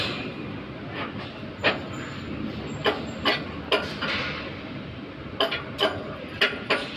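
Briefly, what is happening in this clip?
Chipping hammer knocking slag off an overhead weld: a few scattered sharp strikes.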